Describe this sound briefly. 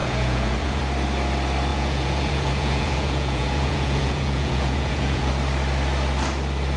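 Case 1840 skid steer's diesel engine running steadily on a test run after a worn hydraulic pump drive coupler has been replaced.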